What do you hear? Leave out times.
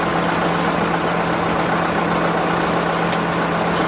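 Old circular sawmill running idle: its engine and spinning blade keep up a steady hum.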